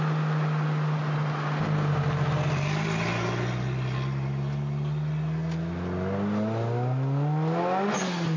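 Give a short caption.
Engine of a turbocharged Maruti Suzuki Esteem heard from inside the cabin while driving at speed, its revs climbing slowly and steadily.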